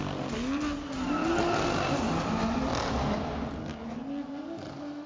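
BMW M2's turbocharged straight-six engine revving up and down over and over, with tyre squeal mixed in, as in a drift or burnout. The sound fades toward the end as the car moves off.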